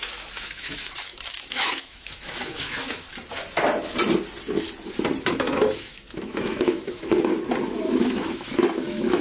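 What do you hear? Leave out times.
Protective plastic film being peeled off and crumpled, crinkling and rustling in irregular bursts. The clear plastic door bins and shelves of a new refrigerator knock and rub as they are handled.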